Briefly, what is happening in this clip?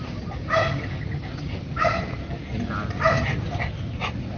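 Dog barking repeatedly.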